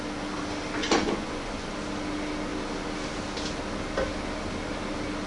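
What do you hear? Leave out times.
Kitchen knife cutting vegetables on a wooden cutting board: a few separate cuts.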